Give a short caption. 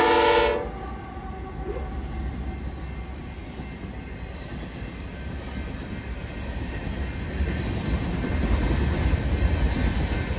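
Diesel locomotive air horn on a BNSF coal train sounding three blasts for a grade crossing.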